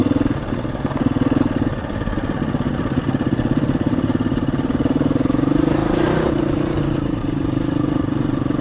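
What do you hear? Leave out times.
KTM 350 EXC-F dirt bike's single-cylinder four-stroke engine running under way.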